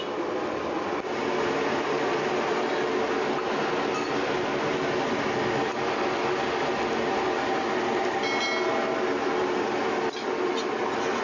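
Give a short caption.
Steady rushing din of a gas burner under a large pot of boiling noodle water, with a few sharp clinks of bowls and utensils.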